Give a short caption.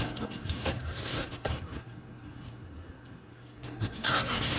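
Kitchen knife sawing through the crust along the sides of a sponge cake, soft scratching strokes coming in several short bouts with pauses between.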